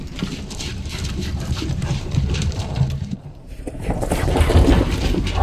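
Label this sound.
horse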